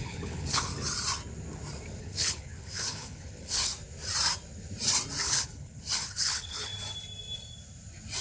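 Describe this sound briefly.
Stainless steel plate scraping and scooping through a heap of coarse sand.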